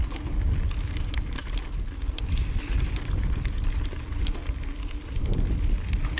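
Mountain bike riding fast over dirt and rocky singletrack: heavy wind rumble on the microphone, with many short sharp clicks and rattles from tyres on gravel and the bike's chain and frame.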